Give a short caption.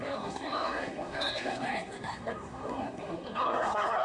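Several voices chattering and calling out, overlapping so that no words stand out.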